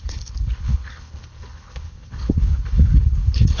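Low rumbling handling noise with a few soft knocks as the handheld camera is moved, louder from about halfway through, ending in a sigh.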